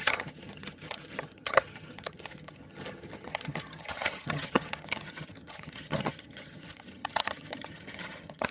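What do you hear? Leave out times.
Hands crumbling and squeezing a dry, dusty block of pressed powder, with crumbs falling into a plastic tub: irregular, crisp crunching and crackling that keeps going, with a few louder crunches.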